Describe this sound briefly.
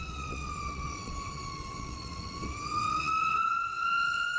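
A fire truck's engine running loud and close. After a cut, a siren wails.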